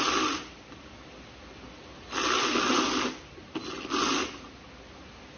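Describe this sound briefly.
Cordless electric ratchet running in three bursts as it drives screws into a generator's plastic cover panel.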